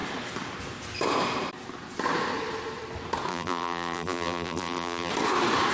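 Tennis balls knocking off rackets and bouncing on a hard indoor court, a handful of separate sharp knocks that echo in a large hall, the loudest about five seconds in.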